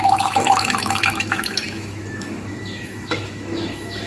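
Milk and rose water being poured and dripping into a bowl, with small clicks. It is louder for the first two seconds, then fainter.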